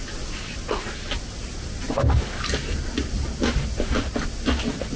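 A mug set down on a table with a dull knock about two seconds in, among faint scattered clicks and crinkles of hands handling wrapped sweets in a glass bowl.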